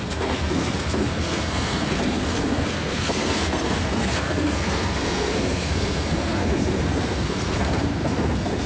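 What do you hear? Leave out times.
Covered hopper cars of a freight train rolling past close by: a steady rumble and clatter of steel wheels over the rail joints, with a few brief, faint wheel squeals.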